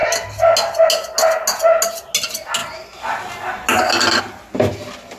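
A spoon clicks against bowls as curd is scooped into cake batter. Over it come short, repeated animal calls, with a louder burst about three and a half seconds in.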